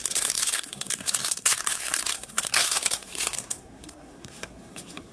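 Card-pack wrapper crinkling and crumpling, dense for about the first three and a half seconds, then lighter clicks as the cards are handled.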